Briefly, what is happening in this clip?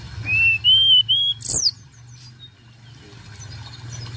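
Hill blue flycatcher singing a short phrase: a quick rising whistle that ends in sharp, very high notes.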